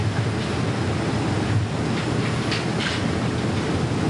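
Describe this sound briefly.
Steady low rumbling background noise with no speech.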